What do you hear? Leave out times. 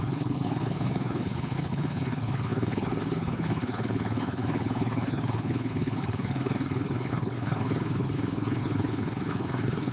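Motorcycle engine running steadily while riding, heard from the rider's camera.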